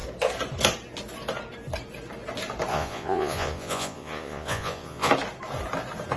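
A cardboard product box and its paper leaflet being handled and opened by hand: scattered taps, scrapes and paper rustles. There is a brief low tone about halfway through.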